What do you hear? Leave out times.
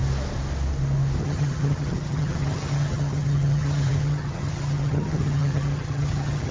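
Passenger ferry's engines running with a steady low drone, under the rush of water along the hull and wind gusting on the microphone.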